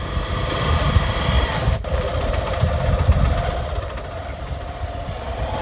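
Wind buffeting the microphone outdoors, an uneven low rumble that rises and falls.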